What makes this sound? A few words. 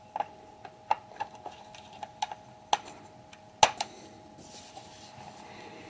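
battery cover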